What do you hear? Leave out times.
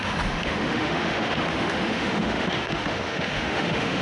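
Steady rush of the Pedernales River flowing over limestone ledges and through rock channels, with wind buffeting the microphone.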